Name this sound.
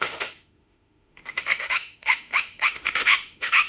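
file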